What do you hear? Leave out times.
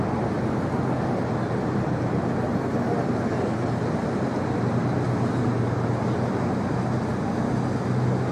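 Steady outdoor city background: an even rumble of distant traffic with a continuous low hum underneath, unchanging throughout.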